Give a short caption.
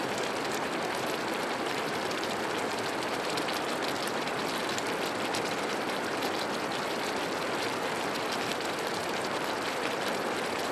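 Spicy webfoot octopus and beef large intestine sizzling in a pan over a gas burner: a steady, dense crackle.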